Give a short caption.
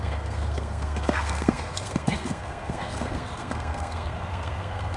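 Hoofbeats of a Welsh pony moving on the ground, over a steady low rumble.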